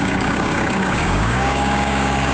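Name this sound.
tractor engine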